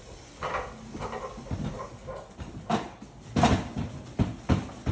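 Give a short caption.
Black-capped capuchin monkey making short calls.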